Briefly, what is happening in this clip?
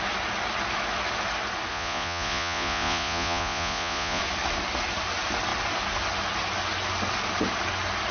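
Dried filefish strips in a thick, sweet red-pepper-paste glaze sizzling in a nonstick wok as they are stirred with a wooden spatula, with occasional scrapes and clicks.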